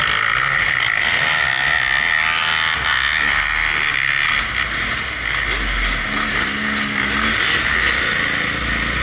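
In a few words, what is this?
dirt bike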